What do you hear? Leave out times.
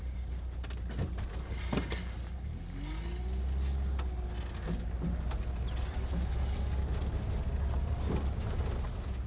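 Interior sound of a Volkswagen Vanagon driving up a gravel road: a steady low engine and road rumble, with knocks and rattles from the van over the bumps.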